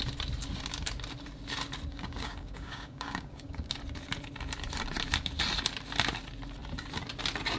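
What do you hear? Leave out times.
Glossy plastic packet crinkling and crackling as it is handled and opened.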